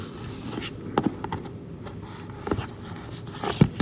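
Fingers working open a tight folded cardboard card package: scattered small clicks, scrapes and rustles of the cardboard flaps, with a cluster of sharper clicks about three and a half seconds in.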